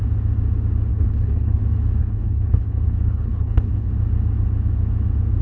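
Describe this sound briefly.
Steady low machinery rumble with no change, typical of a ship's engine-room background.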